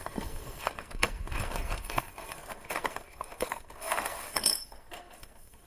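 A miniatures box and its plastic sprue being handled: irregular clicks and taps of plastic and card, with bursts of rustling.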